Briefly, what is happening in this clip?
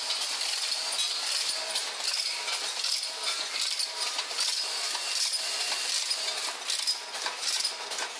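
Automatic screw counting and packing machine running: a dense, continuous metallic clinking of small screws rattling and dropping through it.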